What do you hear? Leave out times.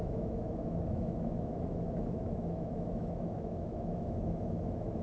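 Inside the cabin of a Skoda Octavia RS with the 2.0 TDI four-cylinder diesel, the engine runs with tyre and road noise as the car slows down.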